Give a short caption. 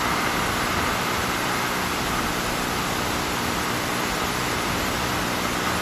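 A steady hiss throughout.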